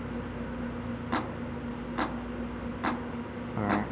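A hand-clap drum sample from a Fruity Loops 6 step-sequencer pattern playing back through speakers, hitting on beats 2 and 4. The claps come at an even rhythm, about one every 0.85 s, over a steady electrical hum.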